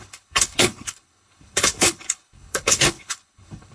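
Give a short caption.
Hand staple gun firing staples through a fabric covering into a hardboard panel.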